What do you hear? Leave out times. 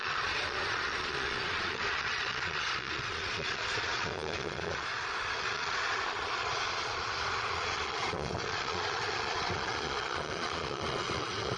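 Boeing 747-400 jumbo jet's four jet engines running as the airliner rolls out along the runway after landing: a steady loud jet rush.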